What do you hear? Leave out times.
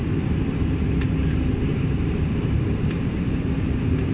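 Cabin noise inside a Bombardier CRJ900 regional jet climbing after take-off: a steady low rumble from its rear-mounted GE CF34 turbofans, with a constant low hum running through it.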